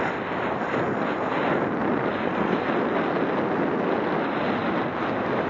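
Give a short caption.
Steady rush of wind over an action camera's microphone as the skier moves downhill, mixed with the hiss of skis sliding on packed snow.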